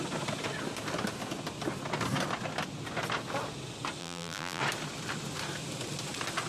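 Sheet of foam boat decking being handled and laid into an aluminum jon boat: irregular rustling, crinkling and soft knocks, with a louder stretch of rustling near the end.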